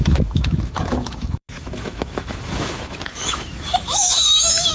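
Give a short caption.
Golden snub-nosed monkey giving a high, wavering, cry-like call.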